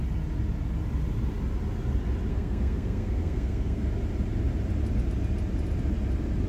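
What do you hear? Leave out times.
Low, steady rumble of a 2013 Ford F-150 pickup running, heard from inside its cab.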